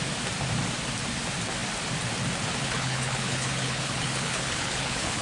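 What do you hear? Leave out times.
Heavy rain falling steadily.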